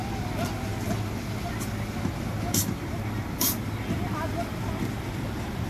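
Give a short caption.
Motor yacht under way: a steady low engine drone with water rushing along the hull and wind noise.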